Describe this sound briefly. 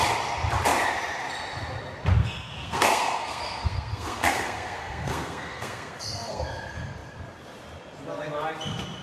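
Squash rally.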